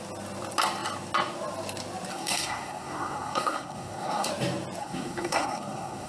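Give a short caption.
A knife cutting and prying pieces of crisp puffed-rice and jaggery chikki off a greased surface, and the pieces being set on a plate: an uneven string of light clicks, scrapes and crunches.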